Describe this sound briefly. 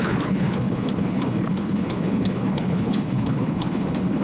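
Car running, heard from inside the cabin, with a steady hum and a fast, even ticking throughout.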